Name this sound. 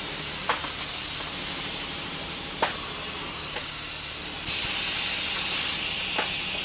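steam locomotive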